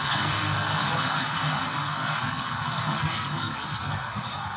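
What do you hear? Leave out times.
Birds chirping now and then, short high calls over a steady background noise.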